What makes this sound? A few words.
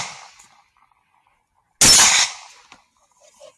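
rifle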